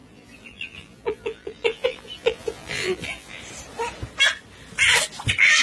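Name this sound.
baby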